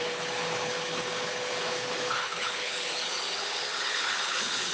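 A shop vacuum and an electric circular saw with a diamond blade starting up. One motor spins up at the start and settles into a steady hum, and a second, higher whine rises about two seconds in and holds.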